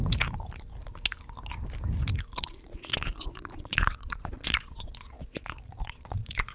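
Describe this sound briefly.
Chewing gum close to the microphone: a dense, irregular run of wet smacks and sharp clicks, with soft low thumps now and then.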